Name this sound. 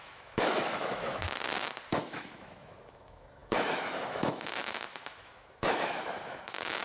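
fireworks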